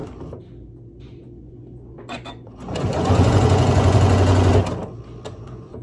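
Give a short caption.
Janome M7 computerized sewing machine stitching pieced quilt cotton in two short runs.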